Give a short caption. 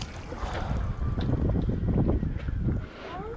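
Wind rumbling on the microphone of a body-worn camera on a small boat, with faint voices in the background and a few light knocks.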